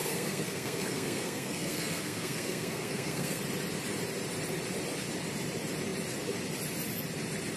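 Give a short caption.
Covered freight wagons of a long goods train rolling past at speed, a steady rumble and rattle with the clickety-clack of wheels over rail joints.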